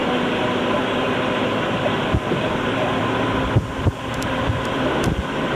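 Steady road and engine noise inside a moving car, picked up by a camcorder's microphone, with a couple of low thumps about halfway through.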